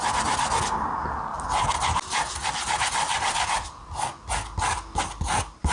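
Sketching on a notebook page close to the microphone: runs of quick back-and-forth scratchy strokes, several a second, with a short pause about half a second in. Over the last two seconds the strokes come singly and further apart.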